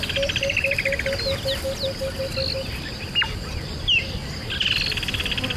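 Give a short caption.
Savanna bush ambience.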